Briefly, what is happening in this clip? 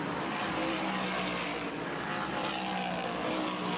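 A field of race cars running laps, their engines rising and falling in pitch as they come past and go round the track, several cars heard at once.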